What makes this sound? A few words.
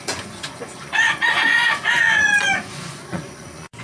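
rooster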